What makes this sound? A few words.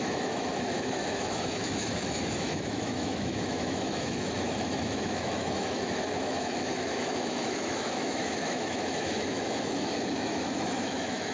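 freight train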